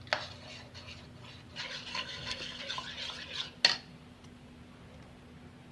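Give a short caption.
Metal spoon stirring and scraping a flour batter in a plastic bowl.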